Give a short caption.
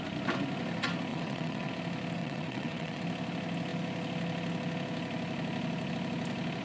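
Nissan N230 mini excavator's three-cylinder diesel engine running steadily while the boom, arm and bucket are worked hydraulically, its note dipping a little under load a couple of times.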